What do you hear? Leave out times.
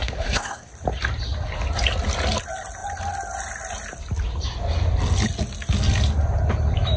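Washing by hand under a running tap: water splashing and dripping, with irregular small knocks.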